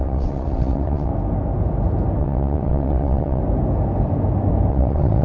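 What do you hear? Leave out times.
Road and engine noise heard inside a moving car's cabin.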